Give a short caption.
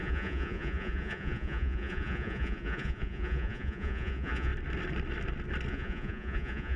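Steady engine, tyre and wind noise of a long-travel Ford Raptor prerunner truck driving over desert dirt, picked up by a camera mounted low on the truck.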